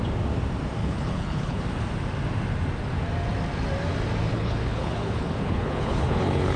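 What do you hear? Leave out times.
Steady city street traffic: cars and motor scooters passing close by, with a continuous low engine rumble.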